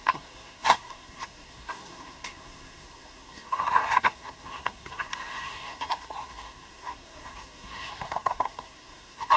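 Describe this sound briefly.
A homemade wooden clamp handle being turned down a threaded steel rod to clamp a wood block onto a plywood table: irregular clicks, taps and short scraping spells of wood and metal against each other.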